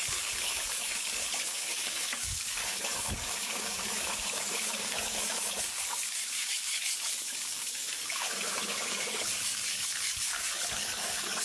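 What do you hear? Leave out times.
Tap water gushing steadily into a large basin of water, with splashing as blocks of meju (dried fermented soybean bricks) are scrubbed with a plastic brush.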